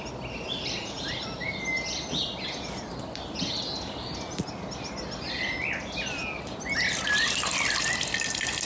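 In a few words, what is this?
pouring water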